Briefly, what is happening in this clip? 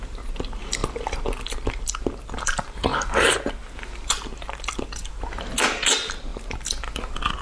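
Close-miked crunching and chewing as a person bites through a crab's shell and legs, with many sharp cracks of shell between the teeth.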